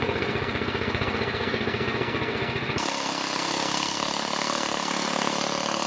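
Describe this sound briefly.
1970 Sears Suburban SS14 lawn tractor's engine running, just started with a new ignition coil and fuel pump, while the tractor is driven away and back.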